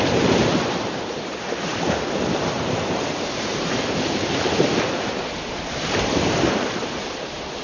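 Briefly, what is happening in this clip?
Ocean surf.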